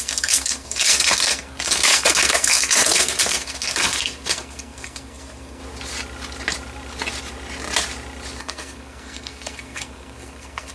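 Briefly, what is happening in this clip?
Wrappers of 2011-12 Panini Contenders trading card packs being torn open and crinkled, in two long stretches of crackling, with a few sharp taps between as the cards are handled.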